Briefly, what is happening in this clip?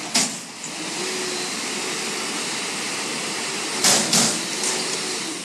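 Front-loader garbage truck (Peterbilt 320 with a McNeilus Atlantic Series body) running steadily with a held machine tone.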